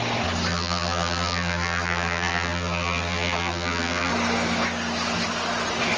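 Handheld electric blower running at full power: a loud, steady rush of air over a low motor hum, blowing dust out of an electric fan's housing. The hum shifts to a slightly different pitch about half a second in.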